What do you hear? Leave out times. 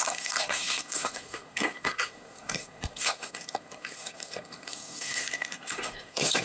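Trading cards and their plastic sleeves and holders being handled on a table: rustling and sliding of cards.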